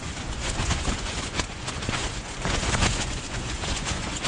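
Strong wind buffeting the microphone: a steady low rumble with faint scattered rustles and clicks over it.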